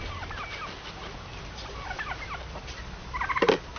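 Flock of poultry calling while feeding: many short high chirps and yelps, with one louder call about three and a half seconds in, over a steady low rumble.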